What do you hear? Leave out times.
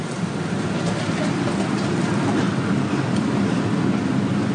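Steady roar of a commercial kitchen's wok station, its gas burner and extractor running.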